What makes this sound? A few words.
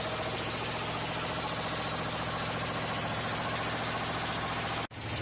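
boat engine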